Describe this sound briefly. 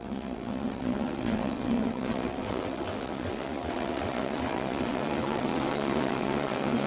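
120-pound industrial washing machine running, its large drum turning with a steady mechanical rumble and hum.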